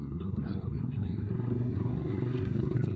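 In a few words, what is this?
motorcycle engine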